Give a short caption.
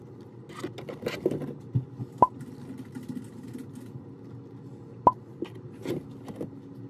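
Soft rubbery spiked fidget bracelets being squeezed and handled, with quiet rubbing and clicking.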